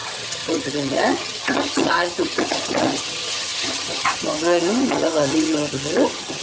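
Onions, green chillies and curry leaves frying in oil, sizzling while a wooden spatula is stirred through them, scraping and squeaking against the pan in several spells of strokes.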